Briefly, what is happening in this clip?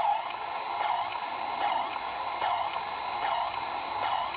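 Battery-powered grease gun running as it pumps grease into a front caster wheel's grease fitting on a zero-turn mower.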